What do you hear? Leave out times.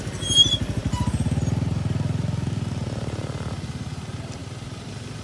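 A motor vehicle's engine passing close on a paved road.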